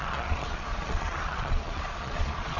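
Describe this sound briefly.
Wind buffeting the microphone in uneven gusts, with a faint steady whine in the background.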